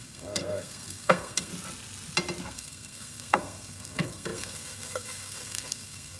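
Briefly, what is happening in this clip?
Oil sizzling in a non-stick frying pan as fried chicken wings are stir-fried with diced peppers, shallots and garlic, a metal utensil scraping and knocking against the pan.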